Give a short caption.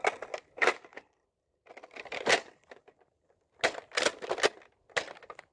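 Plastic clacks and rattles of a spring-powered Nerf dart blaster being reloaded, primed and fired, in several quick bursts of sharp clicks with short pauses between.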